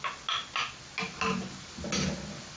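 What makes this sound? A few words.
wooden spoon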